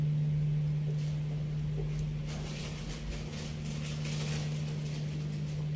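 A steady low hum with faint scattered rustles and clicks over it.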